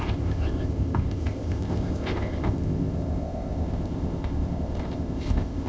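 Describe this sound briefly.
Kobelco SK135SR excavator running under load, heard from inside its cab, as the bucket digs and swings a load of pond silt. A steady engine drone with a few sharp knocks.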